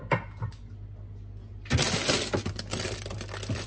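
Rummaging in a refrigerator's crisper drawer: a few light clicks and knocks, then from about two seconds in a busy stretch of rustling and clattering as plastic-bagged vegetables and containers are moved about.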